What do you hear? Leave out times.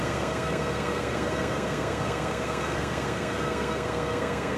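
Steady jet-aircraft noise on an airport apron: a constant roar with several high, steady whines, typical of an airliner's auxiliary power unit or engines running nearby.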